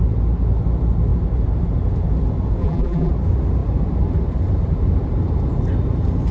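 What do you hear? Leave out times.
Steady low rumble of a 2015 Range Rover Evoque being driven, heard from inside the cabin.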